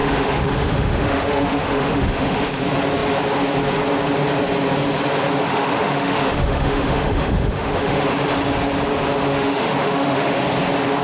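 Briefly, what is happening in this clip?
Twin turboprop engines of a C-2A Greyhound carrier aircraft running steadily with propellers turning, a loud, even drone.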